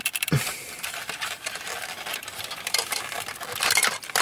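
Hard plastic parts of a DX Grandbird transforming robot toy rubbing and clicking as a blaster is worked off its joint by hand, with a few sharper clicks near the end.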